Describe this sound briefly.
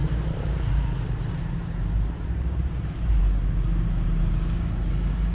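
Street traffic: a steady low rumble of passing vehicle engines, with faint voices in the background.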